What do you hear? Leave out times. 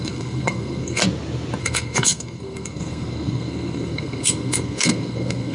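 Small, sharp plastic clicks and taps at irregular intervals as fingers handle a yellow SRS airbag harness connector, opening its locking tab and pulling out the terminal pins. Some come in quick pairs or clusters.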